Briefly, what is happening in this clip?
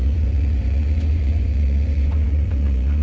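A steady, loud low machine hum: a deep drone with even overtones that does not change.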